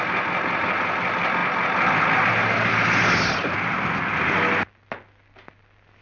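School bus engine running as the bus pulls away, with a short hiss of air about three seconds in. It cuts off suddenly to a quiet room, where wooden chairs knock lightly twice.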